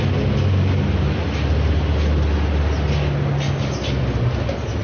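A steady low mechanical hum with a few light clicks over it.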